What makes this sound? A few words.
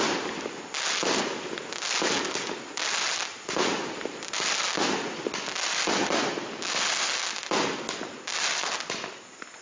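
fireworks cake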